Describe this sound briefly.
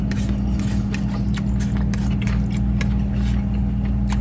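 A man chewing a mouthful of food, with small clicks and scrapes of a fork against a paper plate, over a steady low hum.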